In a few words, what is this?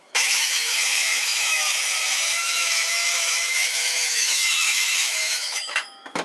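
circular saw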